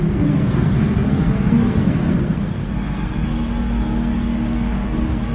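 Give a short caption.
Airliner cabin hum while the plane stands at the gate: a steady low drone of the cabin air and ventilation.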